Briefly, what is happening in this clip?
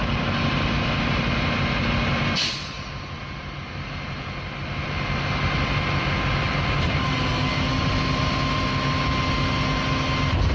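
Mack MRU garbage truck's engine revving up and down as the Heil front loader's arms lower the dumpster.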